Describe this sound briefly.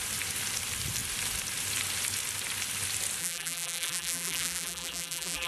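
Chopped vegetables (cauliflower, potatoes, carrots, beans and peas) sizzling as they fry in a large aluminium pot, stirred with a wooden spatula.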